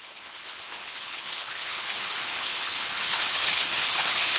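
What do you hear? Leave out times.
Steady rain falling, fading in from silence and growing steadily louder, with a few sharper drop taps in it.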